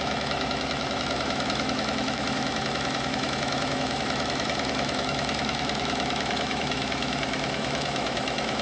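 Homemade two-cylinder, double-acting steam engine running steadily at speed, a rapid, even clatter of beats. It is driving a small motor used as a generator under a light electrical load.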